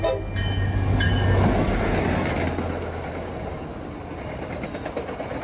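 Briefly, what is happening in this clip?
An MBTA diesel-hauled commuter train approaches with a steady warning signal sounding.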